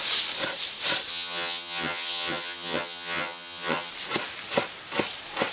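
Kitchen knife chopping fresh green herbs on a wooden cutting board, in an even rhythm of about two chops a second.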